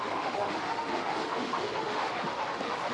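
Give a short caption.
Many Camargue horses walking close together on a paved road: a dense, continuous clatter of hooves on asphalt.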